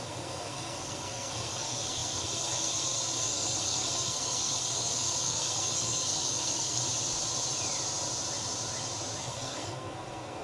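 Outdoor ambience: a high, even insect buzz over a steady low hum. The buzz stops abruptly near the end, and a few faint short chirps come just before it stops.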